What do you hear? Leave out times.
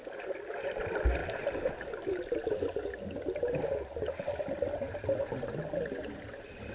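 Water swishing and bubbling heard from underwater, muffled and irregular, as a snorkeler swims and moves the camera.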